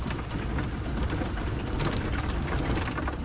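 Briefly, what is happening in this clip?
A vehicle driving on a bush track: a steady low engine and road rumble with scattered knocks and rattles.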